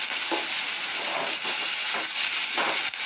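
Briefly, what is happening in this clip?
Chopped onion, tomato and green chilli sizzling as they fry in oil in a metal kadai, with a steel spoon stirring them and scraping and knocking against the pan at irregular intervals.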